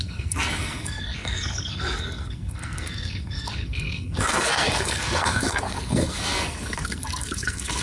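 Water trickling and dripping off a large common carp as it is held and turned just above the lake surface, with a brief louder rush of water about halfway through.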